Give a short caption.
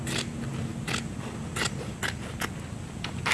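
Scissors cutting through a piece of fabric.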